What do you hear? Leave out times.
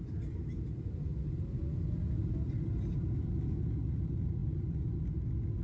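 Inside the cabin of a Boeing 777-300ER, its GE90 engines and the airframe give a steady low rumble.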